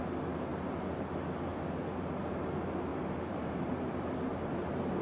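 Steady drone on the flight deck of an Airbus A400M in flight: its four TP400-D6 turboprop engines and eight-bladed propellers give a constant low hum under airflow noise.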